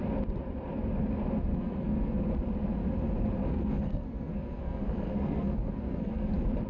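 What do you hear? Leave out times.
Steady wind rush and rolling road noise on a bicycle rider's camera microphone at race speed, with a faint steady hum.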